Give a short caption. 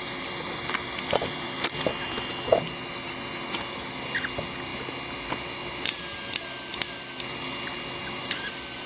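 Hand-tool work under a Tormach mill while its Y-axis ball screw block is being unbolted.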